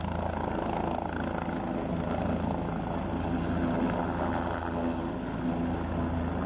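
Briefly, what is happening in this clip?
A turbine helicopter hovering just above a helipad. Its main rotor beats steadily over the engine's steady whine.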